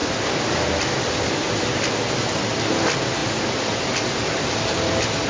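Steady hiss of seafood soup base boiling hard in a stainless steel pot on a gas burner.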